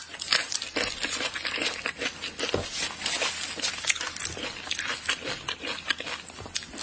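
Close-miked wet chewing, lip-smacking and slurping of someone eating saucy Chinese blood sausage by hand, a dense run of quick smacks and clicks.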